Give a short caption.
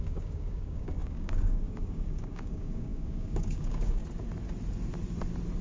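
Steady low rumble of road and engine noise inside a moving car's cabin, with a few faint clicks and rattles.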